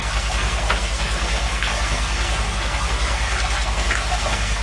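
Aquarium filters trickling and splashing steadily over a low hum, with a few faint clicks from a hand screwdriver at work.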